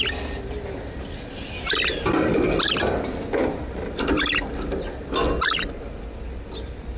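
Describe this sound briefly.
Budgerigars chattering.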